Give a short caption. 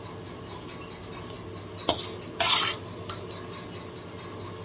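A spatula scraping and knocking against cookware as dry roasted semolina is scooped out and tipped into a stainless steel pot.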